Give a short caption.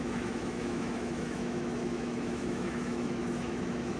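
TriTech airless paint sprayer running: a steady motor hum under the hiss of the spray gun atomizing coating, the highest part of the hiss thinning briefly several times.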